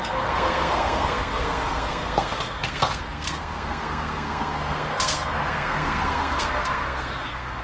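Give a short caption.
Bird chirping.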